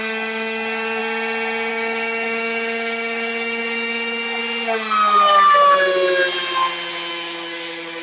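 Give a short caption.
Air-core motor generator running with a steady whine whose pitch creeps slowly upward.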